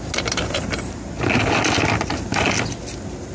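Lumps of lava rock clicking and scraping against each other and the terracotta pot as they are shifted by hand: a couple of light clicks, then two short bouts of clattering.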